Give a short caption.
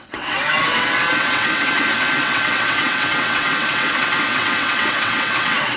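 Toy AEG washing machine's small electric motor turning the drum with a steady whine.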